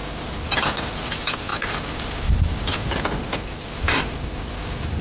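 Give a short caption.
Metal spatula clicking and scraping against a steel wok as it slides under an omelette to lift it out.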